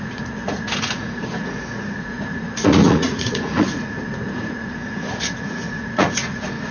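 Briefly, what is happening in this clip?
Kitchen knife knocking on a plastic chopping board while onion is cut.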